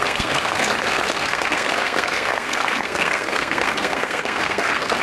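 Audience applauding steadily: many people clapping at once in a room.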